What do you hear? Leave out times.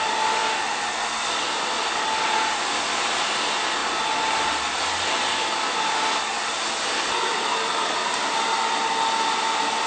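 Hand-held hair dryer running while blow-drying hair: a rush of air with a steady whine.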